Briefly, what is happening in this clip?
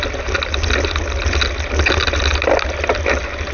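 Mountain bike rolling fast down a dirt forest trail: a continuous rush of tyre and trail noise with frame rattle and occasional sharper knocks over bumps, over a heavy low rumble of wind on the microphone.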